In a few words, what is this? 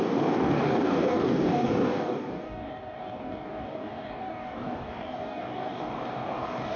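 electric train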